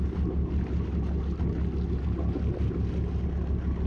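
Boat's inboard engine running steadily at low speed, a continuous low drone.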